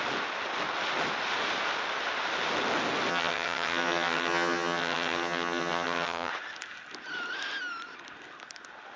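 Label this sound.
wind and snow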